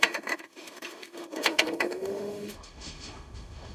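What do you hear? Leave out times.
Paintbrush strokes on a welded square steel-tube table frame as black paint is brushed on: soft, irregular scratching and tapping of the bristles against the metal, coming in bunches.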